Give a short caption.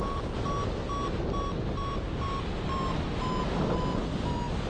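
Wind buffeting the microphone in flight under a paraglider.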